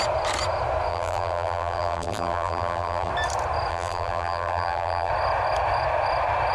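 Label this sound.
insect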